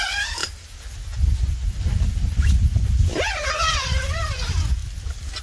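Zipper on a pop-up privacy tent's door being pulled open, a buzzing rasp whose pitch rises and falls with the speed of the pull, heard twice: briefly at the start and again for about a second and a half past the middle. A low rumble runs under the second pull.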